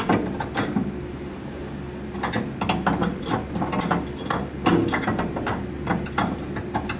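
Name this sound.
ratchet wrench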